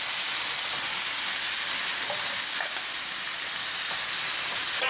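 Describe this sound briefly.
Dried pollack and red chili-paste sauce sizzling steadily in a nonstick frying pan, with scattered light clicks and scrapes of a metal slotted spatula working the fish.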